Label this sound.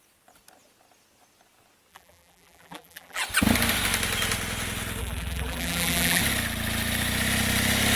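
motorcycle engine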